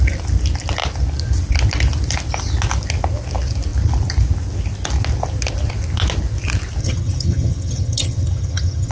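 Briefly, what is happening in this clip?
Vervet monkeys feeding on dry bird seed and cracked maize close to the microphone: scattered sharp crunches and clicks as kernels are picked up and chewed, irregular throughout, over a faint low rumble.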